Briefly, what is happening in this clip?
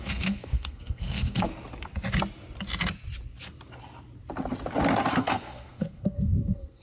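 Farrier's hand tools on a shod horse hoof: irregular metal clicks, taps and scrapes as the shoe is worked loose and pried off with shoe pullers.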